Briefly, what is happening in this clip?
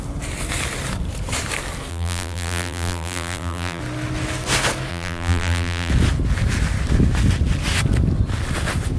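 Paper napkin crinkling and rustling close to a clip-on microphone as it is wiped across the mouth, a quick run of crackles.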